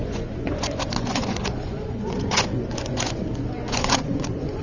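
A 3x3 speedcube being turned fast by hand during a solve: irregular runs of quick plastic clicks and clacks as the layers snap round.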